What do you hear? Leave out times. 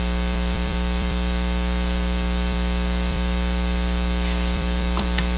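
Steady electrical mains hum with a layer of hiss, unchanging throughout.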